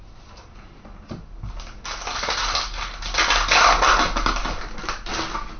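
Foil wrapper of a 2021 Bowman Sapphire Edition card pack crinkling as it is torn open by hand. It starts about one and a half seconds in, is loudest just before the middle-to-late part, and dies down near the end, with only faint light ticks before it.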